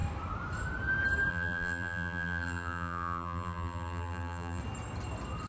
ambulance sound
sound of ambulance, siren
siren, ambulance, firetruck, emergency